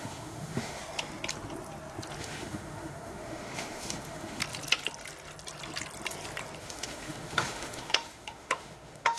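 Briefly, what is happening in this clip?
Wood fire crackling with irregular sharp pops under a hanging stainless steel kettle of pumpkin and water heating up, over a steady watery hiss. A few brief ringing metallic clinks come as the kettle is handled on its chain.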